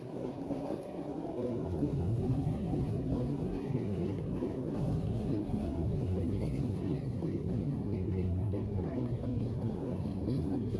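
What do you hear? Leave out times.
Empty freight flatcars rolling past, their steel wheels rumbling steadily on the rails.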